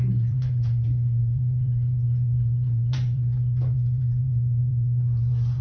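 A steady low hum, the loudest sound throughout, with a few faint clicks and rustles of paper about a half, two and a half and three and a half seconds in.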